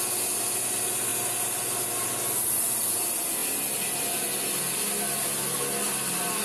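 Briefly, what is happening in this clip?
Logosol B751 Pro portable band sawmill cutting along a log: the motor and band blade run steadily, with the hiss of the blade ripping through the wood.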